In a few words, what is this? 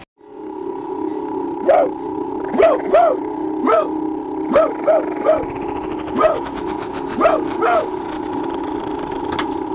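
barking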